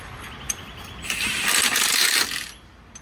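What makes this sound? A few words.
car engine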